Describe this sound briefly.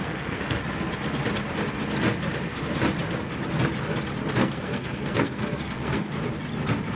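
John Deere tractor pulling a small square baler through windrowed hay, the engine running under the baler's repeated knocking. The sound fades as the rig moves away.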